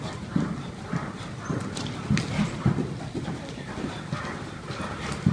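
Hoofbeats of a horse trotting on sand arena footing: dull thuds about two a second, with a few light high clicks.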